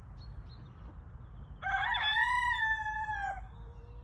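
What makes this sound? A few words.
rooster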